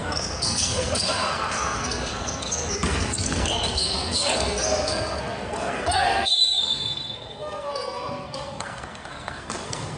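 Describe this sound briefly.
A basketball being dribbled on a wooden gym floor during a pickup game, with players calling out and the echo of a large hall.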